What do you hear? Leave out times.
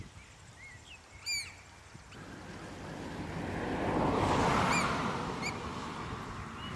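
A wave of surf washing over shore rocks, swelling and easing off, with sharp piping calls of variable oystercatchers.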